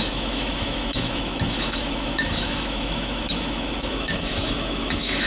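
A metal spoon stirring a dry flour-and-sugar mix in a fluted glass bowl: a soft scraping with light clinks of the spoon against the bowl, roughly one a second.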